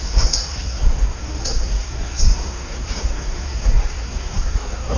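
Footsteps on a forest trail at a slow walking pace, with small crunches and clicks underfoot, over a steady high insect buzz.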